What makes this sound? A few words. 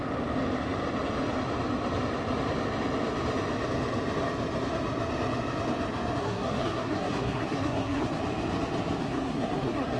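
steam locomotive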